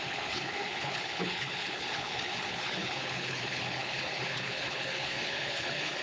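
Electric drain-cleaning machine running steadily, its motor pitch slowly rising, as it works on a plugged kitchen sink drain.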